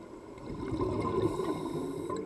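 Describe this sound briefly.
Scuba breathing heard underwater: the diver's regulator hisses on each inhalation, and each exhalation gives a rush of bubbles.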